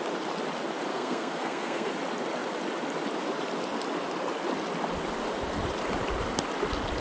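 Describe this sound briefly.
Shallow river running over rocks and riffles, a steady rush of water.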